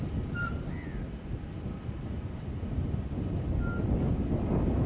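Jet engine rumble of an Airbus A320 on approach to land, growing louder toward the end, with wind on the microphone. A few brief high chirps sound over it.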